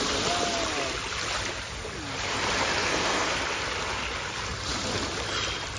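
Small sea waves washing and breaking over shoreline rocks, with wind buffeting the microphone.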